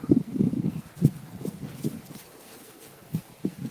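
Doberman pinschers playing with a ball: a string of soft, irregular low thuds and huffs, thicker in the first two seconds and sparser after.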